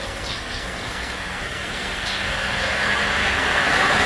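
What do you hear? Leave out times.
A vehicle passing on the street.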